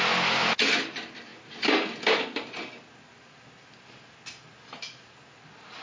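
A steady hiss that cuts off suddenly about half a second in, then metal clinks and knocks as tongs set forged railroad-spike pieces onto the wire rack of a toaster oven for tempering. The two loudest clinks come about one and a half seconds in, half a second apart, followed by a few fainter taps.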